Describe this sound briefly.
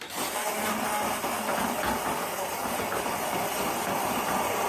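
Handheld stick blender blitzing chopped red pepper, cherry tomatoes, chilli and ginger in a tall jug into a chilli jam, run in several long bursts with brief stops. It is loud.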